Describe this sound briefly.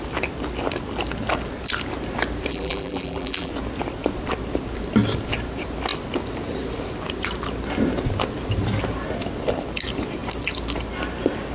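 Close-miked eating sounds: chewing of chewy rice cakes and ramen noodles in spicy tteokbokki sauce, with many short sharp wet mouth clicks throughout.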